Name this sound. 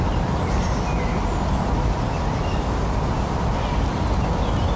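bird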